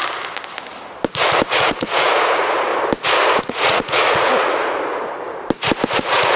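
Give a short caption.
Celtic Fireworks 'Bring It On' semi-pro firework cake firing: a string of sharp shots, each launching a shot with a hissing tail.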